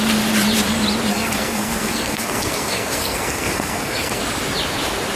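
Birds calling with short, repeated falling chirps over a faint steady hum that stops about one and a half seconds in. A single sharp click sounds near the middle.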